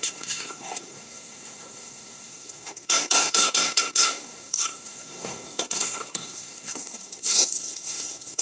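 Steel spoon and spatula clinking and scraping against a steel kadhai and ghee jar as ghee is spooned in and dry vermicelli is stirred. About three seconds in comes a burst of metal clatter with a ringing note, followed by irregular clicks and scraping.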